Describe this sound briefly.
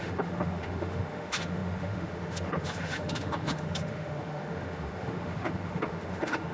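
Scattered light taps and clicks as slices of cooked sweet potato are set down on a woven bamboo basket.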